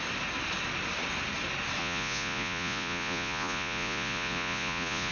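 Passenger boat's engine running steadily, a constant noisy drone heard from inside the open cabin.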